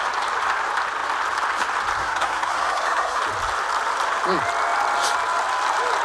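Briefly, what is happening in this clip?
A large audience applauding steadily.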